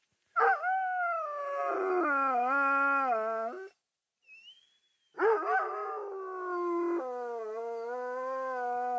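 Hunting dog howling: two long drawn-out howls, the first starting about half a second in and the second just past the middle, each three to four seconds long and wavering in pitch.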